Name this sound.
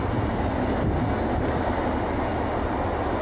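freight train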